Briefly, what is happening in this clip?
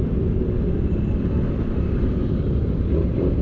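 Sport motorcycle engine heard from the rider's seat with wind rumble.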